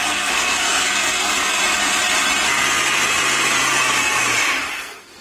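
Kenwood kMix stand mixer running steadily at low-to-medium speed, its creaming beater creaming butter and sugar in a glass bowl; the sound fades away near the end.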